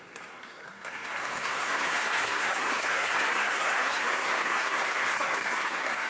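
Audience applauding. The clapping swells about a second in, holds loud and steady, and eases slightly near the end.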